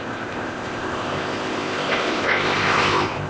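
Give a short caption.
A motorcycle engine passing close by.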